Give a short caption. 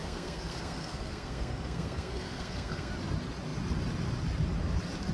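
Outboard boat motors running through choppy water, their steady drone mixed with splashing and wind buffeting the microphone.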